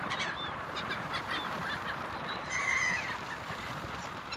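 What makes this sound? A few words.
gull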